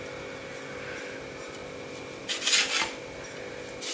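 A kitchen knife cutting bread into small pieces on a steel plate: a short run of scrapes and taps of the blade against the plate about two and a half seconds in, and one more near the end, over a faint steady hum.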